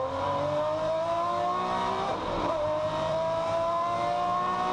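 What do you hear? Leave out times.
Maserati MC12 Corsa's V12 engine at racing speed, heard from inside the cockpit.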